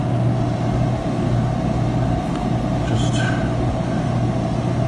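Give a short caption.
Steady low hum of a deep freezer's refrigeration condensing unit running.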